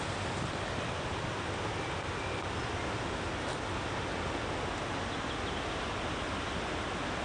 Maribor, Drava, near power station - walk along little canyon
below the street, alongside river Drava, i found a hidden narrow canyon, quite difficult to get here. the water of a little creek runs down in cascades. hum of the river power station.
(SD702, AT BP4025)